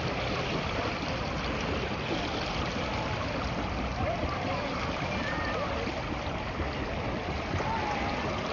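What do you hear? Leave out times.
Steady rush and splash of swimming-pool water stirred by a swimmer, with faint distant voices.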